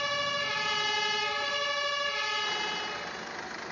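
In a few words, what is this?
siren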